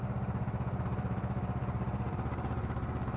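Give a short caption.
Ursus C-330 tractor's two-cylinder diesel engine running steadily under load as it pulls a three-furrow plough, heard from inside the cab.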